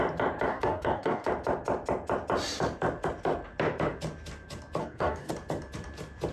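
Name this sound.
knife chopping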